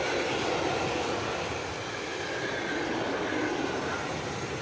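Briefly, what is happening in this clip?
A locomotive horn sounds as a long freight train arrives, its pitch dropping as it passes.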